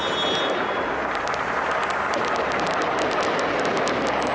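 Iranian Shahed-type delta-wing attack drone flying overhead, its engine a loud, steady noise, with many short sharp cracks throughout.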